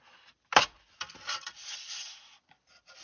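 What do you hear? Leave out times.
Aluminium bottom case of a MacBook Pro being pried up and lifted off by hand.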